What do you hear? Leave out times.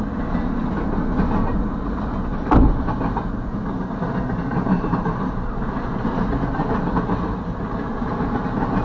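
Double-stack intermodal freight cars rolling past, a steady rumble of steel wheels on rail.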